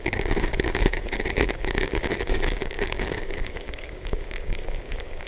Vyžuonos, Lithuania, melting snow
a pair of contact mics in the last snow melting on spring's sun
27 February 2019, ~16:00